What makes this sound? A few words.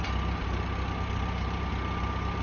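tractor engine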